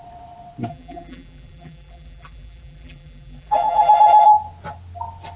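A telephone ringing, fairly faint: a short ring near the start, a louder ring about three and a half seconds in, and a shorter one just before the end. There is a single click about half a second in.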